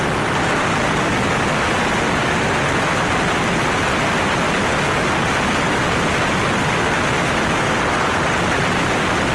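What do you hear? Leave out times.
Floatplane in motion: engine and propeller noise mixed with wind rushing over the microphone, an even noise that holds steady without changing.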